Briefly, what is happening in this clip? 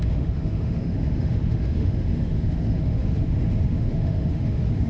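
Jet airliner engines at takeoff power, heard inside the cabin as a loud, steady rumble with a faint steady whine through the takeoff roll and climb-out.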